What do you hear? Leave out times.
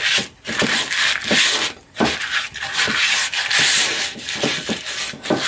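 A loaf pan being greased by hand, a wad of paper rubbed briskly over its inside in quick scratchy strokes.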